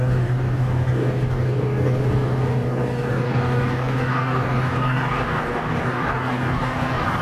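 Shelby GT500's supercharged V8 heard from inside the cabin, cruising at a steady highway speed with a low, even drone. Road and wind noise build from a few seconds in.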